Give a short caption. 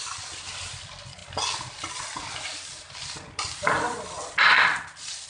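A spatula stirring and turning soaked flattened rice (poha) in a metal kadhai, scraping against the pan with scattered strokes and a faint sizzle.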